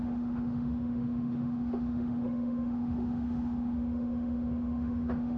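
Crown electric stand-up reach truck working in an aisle: a loud steady electric hum, with short higher tones coming and going and a few light clicks.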